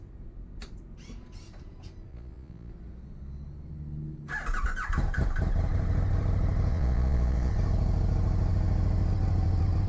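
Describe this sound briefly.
KTM 1290 Super Duke GT's V-twin engine started through a new aftermarket slip-on silencer. A few clicks come first.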